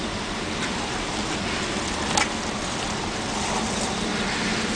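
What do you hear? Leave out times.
Steady low hum and hiss inside a car sitting still in a traffic jam, its engine idling.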